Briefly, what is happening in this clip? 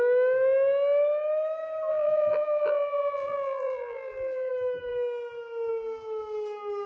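Village siren wailing as the midday signal.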